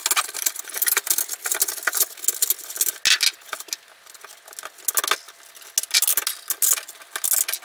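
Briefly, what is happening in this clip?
Utility knife cutting through the thin black PLA filament strands of a 3D-printed hairy lion's mane.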